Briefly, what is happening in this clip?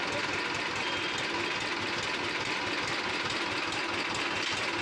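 Diesel tractor engine idling close by with a steady knocking beat.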